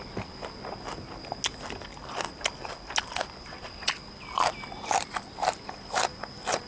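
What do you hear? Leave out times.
Close-miked chewing of boiled pork uterus and raw vegetables.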